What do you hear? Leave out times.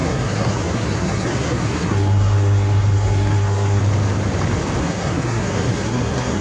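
Steady engine and road noise heard inside a moving car's cabin.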